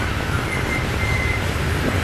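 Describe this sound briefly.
Norfolk Southern coal cars rolling past: a steady low rumble of steel wheels on the rails, with a few brief, thin wheel squeals.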